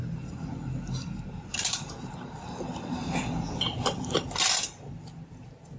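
Handling noise: a few short, sharp clicks, the loudest about four and a half seconds in, over a faint low hum.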